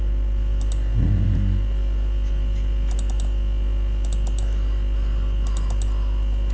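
Computer mouse clicks in short pairs and small clusters, like double-clicks, coming every second or so, over a steady low electrical hum.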